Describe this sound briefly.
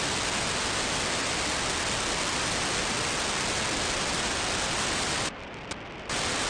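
FM receiver static from an RTL-SDR tuned to BlueWalker-3's 437.5 MHz downlink.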